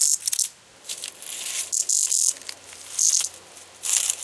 Insect buzz scurry heast bug electrical distorted pbol 77mel 190906
Close up, cicada on the ground, scurrying around, intermittent loud buzzing. Homemade parabolic with EM172s.